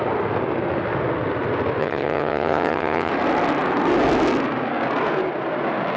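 F-16 fighter jet's engine roaring steadily as the jet climbs overhead. The roar swells to its loudest about three and a half seconds in, with a rushing hiss on top, then eases slightly.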